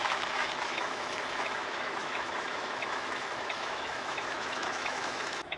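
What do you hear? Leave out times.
Outside sound of a truck reversing with its trailer, heard through the open cab window: a steady hiss full of small crackles.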